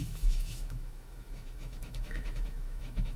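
A short, sharp clatter of a drawing tool set down on a hard tabletop at the start. Later, faint scratchy rubbing of a paper blending stump (tortillon) smudging graphite shading on a paper tile.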